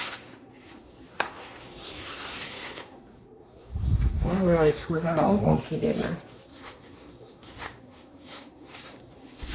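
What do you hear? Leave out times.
Old book paper rustling as it is handled and folded by hand.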